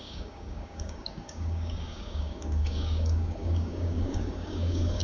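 Scattered computer mouse clicks and a few keystrokes, over a low rumble.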